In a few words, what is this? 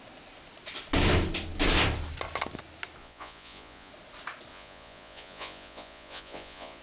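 door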